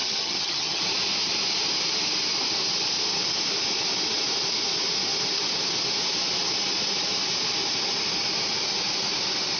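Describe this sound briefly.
Log band sawmill cutting through a mahogany log.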